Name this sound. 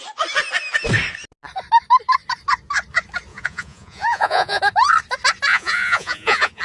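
child laughter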